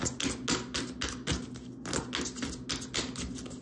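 Deck of oracle cards being shuffled by hand: a run of crisp, irregular card-edge clicks and flicks, roughly three a second, with a brief pause midway.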